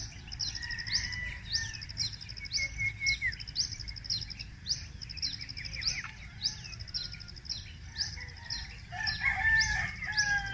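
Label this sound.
rooster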